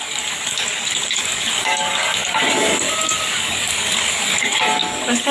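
A fried-noodle-and-egg omelet sizzling in hot oil in a wok, with a spatula now and then scraping and tapping the pan.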